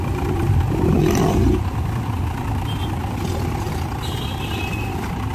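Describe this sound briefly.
Mahindra 275 DI XP Plus tractor's three-cylinder diesel engine running steadily as its front loader bucket scoops into a sand pile.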